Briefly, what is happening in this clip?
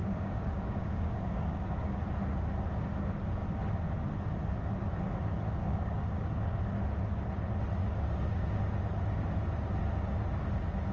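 Onboard sound of a Kinki Sharyo electric light-rail car running steadily: a constant low rumble of wheels on track, with faint steady tones over it.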